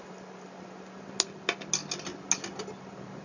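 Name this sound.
plastic toy pieces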